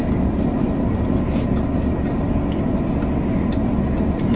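Steady low rumble of a car running, heard inside the cabin, with faint soft chewing of a cookie.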